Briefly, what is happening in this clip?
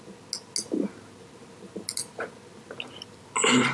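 Scattered single clicks from working a computer's pointing device, coming at irregular moments.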